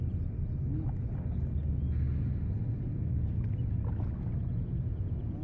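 A steady low rumble, with a short burst of brighter noise about one and a half seconds in and faint high chirps.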